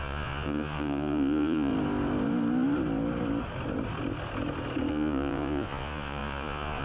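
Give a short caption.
300 cc two-stroke enduro motorcycle ridden along a technical trail, its engine revving up and down as the throttle is worked on and off, with several short lulls.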